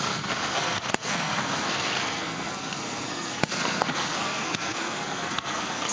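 Aerial fireworks shells bursting overhead: several sharp bangs at irregular intervals over a continuous noisy background.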